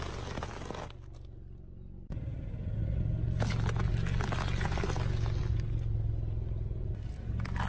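A car tyre rolling slowly over food and crushing it, first a bag of crunchy orange snack puffs and then pears, with crackling and squashing over the car's engine running low and steady. The sound changes abruptly twice as one crush cuts to the next.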